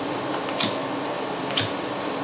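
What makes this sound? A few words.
trading cards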